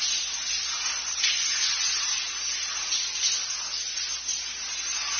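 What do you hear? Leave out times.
Water hissing steadily from a handheld shower sprayer and splashing onto hair as shampoo is rinsed out.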